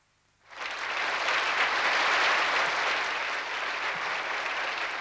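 Audience applause that breaks out suddenly about half a second in and then holds steady.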